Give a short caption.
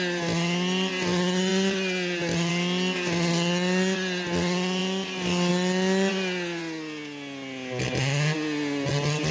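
Two-stroke brush cutter engine running at high revs under load.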